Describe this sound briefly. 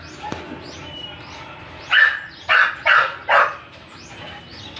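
A dog barking in quick runs of three to five barks, about a dozen runs with short pauses between.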